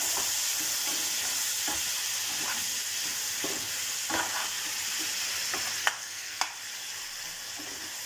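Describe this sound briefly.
Marinated chicken pieces sizzling in hot ghee and butter in a pan, with a steel spoon knocking and scraping against the pan now and then as they are stirred.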